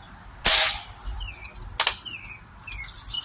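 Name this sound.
BB gun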